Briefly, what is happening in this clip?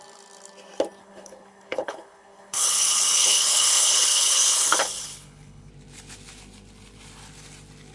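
Electric hand mixer beating a thick Nutella, flour and egg dough in a glass bowl.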